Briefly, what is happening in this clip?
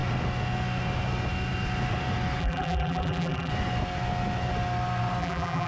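Snowmobile engine running steadily at cruising speed.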